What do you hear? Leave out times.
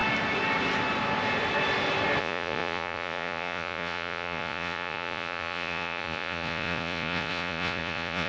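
Gleaner S77 combine harvesting corn.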